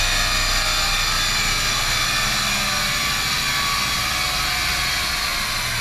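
MK6 Volkswagen Jetta TDI with its DPF and muffler deleted, running on a chassis dynamometer: a loud steady rush of roller and air noise over a low diesel drone, easing off slightly near the end.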